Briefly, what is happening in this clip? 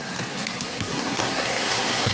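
DCC-ready ScaleTrains ES44AC model locomotive, with no sound decoder, running past close by: an electric motor and gear hum and wheel noise on the track, with sharp clicks.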